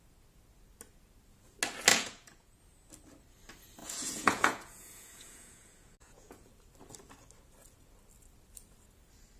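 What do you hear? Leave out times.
Scissors cutting through insulated wires.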